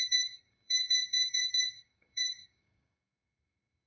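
Fuloon 13-inch LED wall clock's built-in beeper giving short high-pitched beeps, one per button press, as the brightness level is stepped up and down. There are about ten beeps in the first two and a half seconds, several in a quick run, and then they stop.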